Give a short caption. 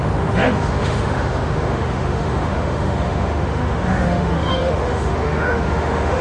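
A steady low engine drone from engines running on the airport apron, with faint distant voices.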